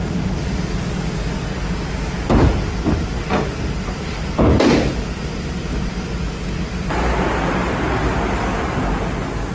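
Two loud knocks with a couple of fainter ones between them, over a low steady hum, from work around a car in a repair shop; a steady hiss starts about seven seconds in.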